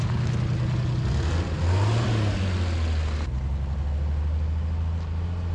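Motor vehicle engine running at a steady low pitch, with tyre and road noise from a dirt road. Its pitch rises and falls briefly about one and a half seconds in, and the road noise drops away abruptly a little past halfway.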